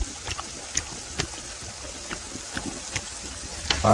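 Close-miked chewing of grilled hanwoo beef: wet mouth clicks and smacks every half second or so over a steady hiss. About four seconds in, a short hummed voice sound.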